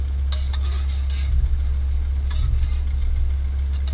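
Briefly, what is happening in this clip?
A metal fork clinking and scraping against a small cooking pot and bowl while noodles are handled, in short scattered bursts of clinks, over a steady low hum.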